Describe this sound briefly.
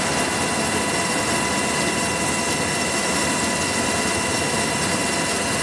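Helicopter turbine engines and rotor running steadily: a constant rushing noise with a steady whine.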